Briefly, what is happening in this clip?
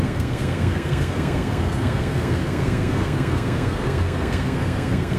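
KTM-31 (71-631) tram running along the track, heard from inside the driver's cab: a steady low rumble.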